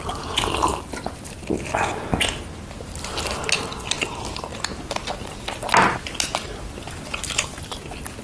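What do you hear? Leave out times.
Close chewing and biting of boiled sheep's head meat, with scattered small clicks and knocks from knife and tableware.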